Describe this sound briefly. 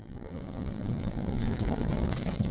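Traxxas UDR radio-controlled truck driving on loose gravel, its tyres crunching and spraying stones.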